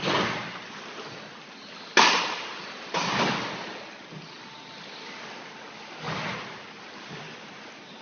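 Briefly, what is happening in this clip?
Pool water splashing and sloshing as an animal swims through it.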